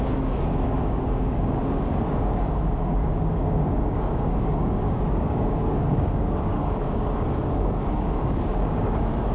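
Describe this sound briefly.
Car driving, heard from inside the cabin: steady road and engine noise.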